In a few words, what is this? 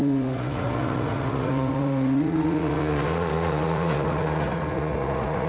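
outboard motor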